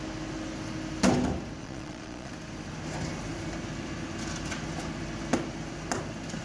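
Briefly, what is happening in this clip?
Rear-loader garbage truck running, its hydraulics humming steadily as the bin is emptied and the compactor cycles.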